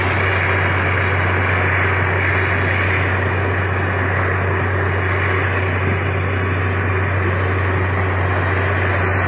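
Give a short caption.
A heavy vehicle engine running steadily, with a constant low hum under an even rushing noise.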